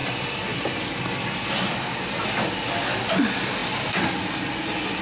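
Hamburger patties sizzling in a hot pan as it is pulled from the oven, a steady hiss, with a sharp knock of the pan against the oven about four seconds in.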